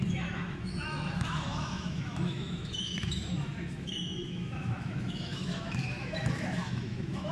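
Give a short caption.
Basketball game in play: the ball bouncing on a hard court amid players' and spectators' shouts and chatter, in a reverberant covered hall.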